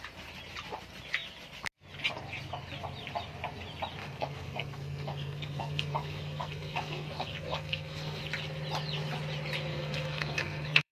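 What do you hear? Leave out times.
Wild boar piglets and a sow rooting and chewing food on a dirt floor, giving many small crunches and clicks, with chickens clucking.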